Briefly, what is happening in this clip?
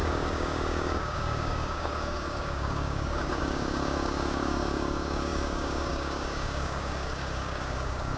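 KTM RC 200's single-cylinder engine accelerating through the gears.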